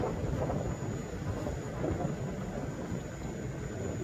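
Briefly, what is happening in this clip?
Wind buffeting the microphone.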